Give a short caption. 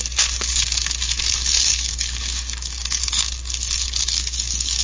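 Plastic shrink-wrap being picked at and peeled off a DVD case: intermittent crinkling and tearing, with a few sharp clicks, over a steady low hum.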